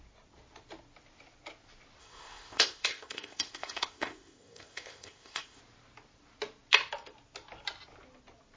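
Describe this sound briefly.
Plastic filament feed tubes being handled and pushed into their push-fit connectors on a 3D printer's filament system: irregular light clicks and rustles, with a few louder clatters.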